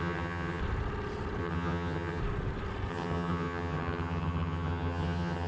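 Outboard kicker motor on a fishing boat running steadily at trolling speed, a continuous low rumble with a faint steady hum.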